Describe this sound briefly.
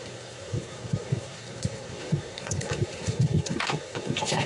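Workshop hand work: irregular clicks, knocks and short scrapes of tools and parts, over a faint steady hum.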